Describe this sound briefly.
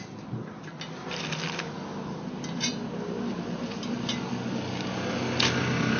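Plastic wrapping film being torn and crinkled off a new car exhaust silencer.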